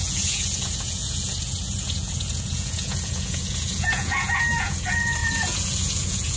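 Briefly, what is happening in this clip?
Breaded fish frying in oil: a steady sizzle with a few light clicks of a utensil.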